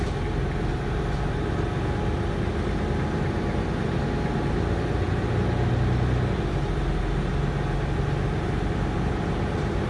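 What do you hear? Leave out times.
Mercedes-Benz Citaro city bus running, heard from inside the passenger cabin near the rear-mounted diesel engine: a steady low engine hum with road and cabin noise.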